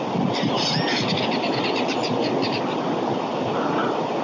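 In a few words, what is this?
bird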